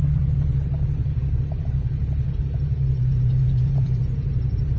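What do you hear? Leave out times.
Steady low rumble of a car's engine and road noise heard from inside the cabin as it drives through floodwater.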